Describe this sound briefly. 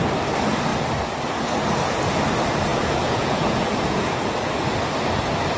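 Calm sea washing gently in small waves, a steady rush that swells a little louder now and then.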